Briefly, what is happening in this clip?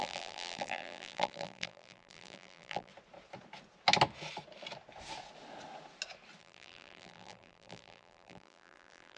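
Scattered sharp clicks, taps and light rattles of hands and tools working at plastic trim clips under a car's steering column, with quieter rubbing between them.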